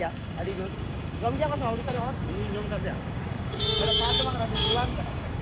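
Street traffic rumbling, with a vehicle horn sounding twice about three and a half seconds in: a longer toot, then a short one.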